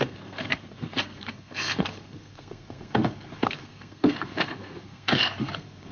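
Cardboard cartons being handled and shifted: an irregular run of dull thuds, about one or two a second, with a few short scraping slides.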